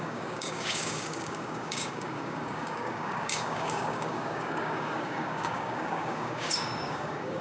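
Food sizzling steadily on a flat steel griddle, with a few sharp clicks and clinks of metal tongs against the griddle and the food as ham slices and pickle rounds are laid out.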